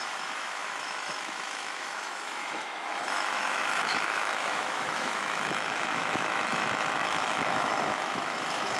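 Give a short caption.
Steady outdoor noise of engines and machinery.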